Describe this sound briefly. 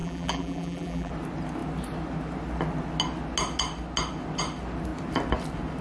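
Chopsticks and a spoon clicking and tapping against ceramic bowls and a plate while eating: scattered single clicks.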